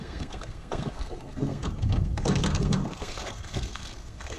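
Wind buffeting the microphone and water slapping against a small boat's hull, with a few short knocks of gear being handled as a fish is brought to the net.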